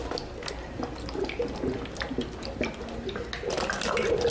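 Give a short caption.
Water gurgling and splashing as it drains through a tornado connector from one upturned plastic bottle into the other, while air bubbles up through it in a swirling vortex.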